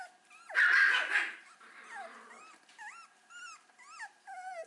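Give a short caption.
Miniature schnauzer puppy barking and yipping in repeated short bursts with quiet gaps between, and thin whining in between in the first part.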